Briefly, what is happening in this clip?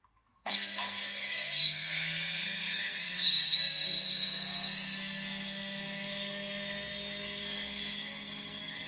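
Indesit W133 washing machine starting up.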